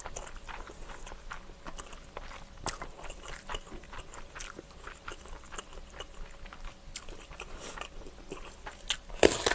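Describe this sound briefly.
Close-miked eating sounds of spicy stir-fried ramen noodles.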